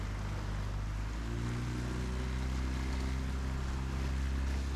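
Small outboard motor pushing an inflatable kayak, running steadily and stepping up in speed about one and a half seconds in.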